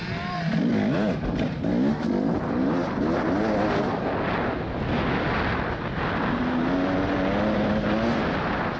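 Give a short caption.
Enduro motorcycle engine heard close up from the bike, revving hard again and again.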